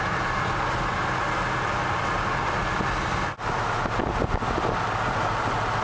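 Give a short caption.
Steady road noise of a car being driven, heard from inside the car, with a low engine hum under the rush of tyres and wind.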